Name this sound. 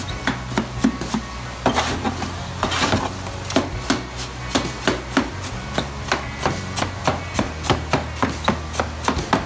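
bait chopper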